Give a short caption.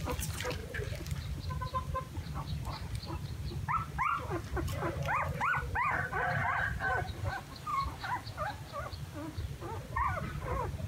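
Young puppies crying in bouts of short, high whimpering squeals, with quieter gaps between the bouts.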